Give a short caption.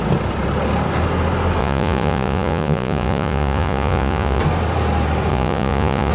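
John Deere 5310 tractor's diesel engine running steadily under load, driving a mounted rice combine harvester, with the harvester's machinery going and a few brief sharp knocks scattered throughout.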